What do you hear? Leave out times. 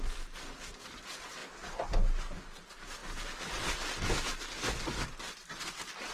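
A thin plastic bag crinkling and rustling as hands dig through it.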